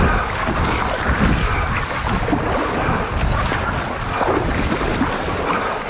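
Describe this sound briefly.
Paddle strokes splashing and water rushing past the hull of a marathon racing canoe.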